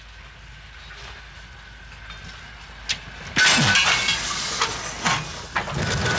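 Railway freight wagons rolling along yard tracks: quiet at first, then about halfway through a sudden loud rattling and clanking with a high metallic squeal, and a few more knocks toward the end.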